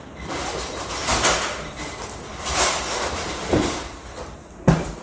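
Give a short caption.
Rustling noise that comes in swells.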